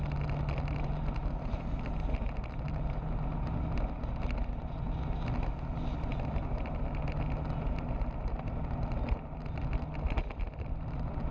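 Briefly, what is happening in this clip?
Motorbike engine running steadily at cruising speed, with wind rushing over the microphone.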